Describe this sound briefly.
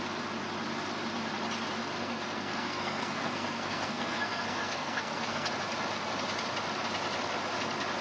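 Fendt 415 Vario tractor's four-cylinder diesel engine running steadily under load while towing a Krone Comprima V 150 XC round baler that is picking up and baling cut lucerne. It grows steadily louder as the rig approaches.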